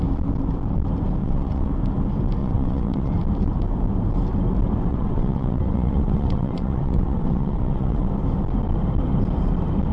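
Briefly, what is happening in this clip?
Steady rumble of a car driving at highway speed, tyre and engine noise heard from inside the cabin.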